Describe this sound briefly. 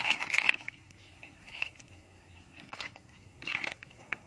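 Live eels splashing and thrashing in a plastic bucket of shallow water as they are shaken out of woven bamboo traps, in irregular short bursts.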